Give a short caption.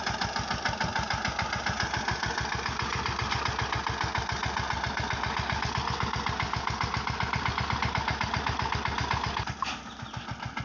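Mahindra Yuvraj 15 hp mini tractor's single-cylinder diesel engine running under load, pulling a fully loaded trailer, with a steady rapid beat.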